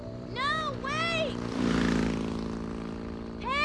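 Film soundtrack: an engine running steadily, swelling louder about two seconds in. A woman gives short, high-pitched cries, twice close together early on and once near the end.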